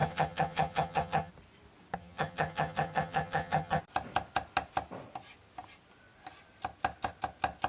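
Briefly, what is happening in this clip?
Cleaver chopping on a thick wooden chopping block, mincing garlic. A few heavy knocks come first.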